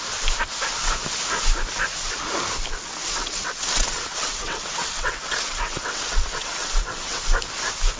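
Footsteps tramping through tall grass, about two a second, with the grass swishing, and a Munsterlander panting close by as it walks at heel.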